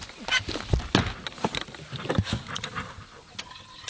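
A string of irregular knocks and thumps on a bass boat's deck and fittings as a freshly caught bass is handled and the livewell hatch is opened.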